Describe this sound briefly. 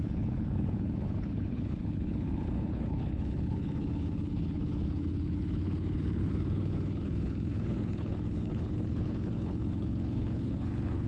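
Motorcycle engines running at steady speed on the road, a deep, continuous engine rumble with road noise.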